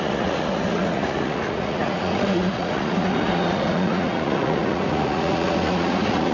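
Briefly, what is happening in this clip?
Tropicana juice train's refrigerated boxcars rolling past close by: steady heavy rumble of steel wheels on the rails, with an on-and-off low hum and a few sharp clicks.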